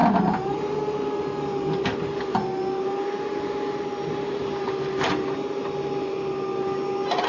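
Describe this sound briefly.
JCB 3DX backhoe loader's diesel engine running steadily at working speed with a constant whine, its pitch dipping briefly a few times. Scattered clanks and scrapes come from the backhoe bucket digging into the soil bank.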